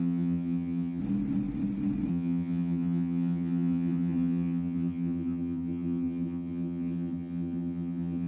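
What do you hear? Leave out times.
Kawasaki Ninja H2R's supercharged 998 cc inline-four running on a chassis dynamometer, held at a steady engine speed.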